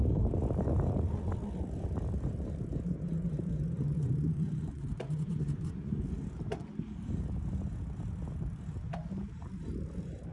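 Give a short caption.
Bicycle ride over asphalt: a steady low rumble of tyres on the road with wind on the microphone, and a few sharp clicks and knocks from the bike.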